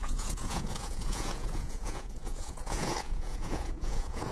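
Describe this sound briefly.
Close-miked chewing of purple refrozen ice chunks: a continuous, dense crunching made of many sharp, irregular cracks as the ice breaks between the teeth.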